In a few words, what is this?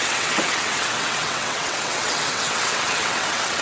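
rain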